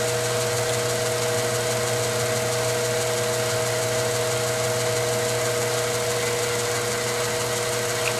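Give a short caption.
Milling machine running steadily with an end mill slowly cutting a slot through a metal shotgun muzzle-brake tube: a constant machine hum with a couple of faint ticks.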